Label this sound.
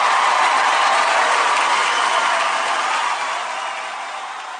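applause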